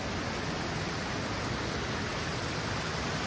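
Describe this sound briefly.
Small waterfall running down stepped stone ledges: a steady rush and splash of falling water.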